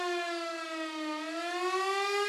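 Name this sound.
civil defense siren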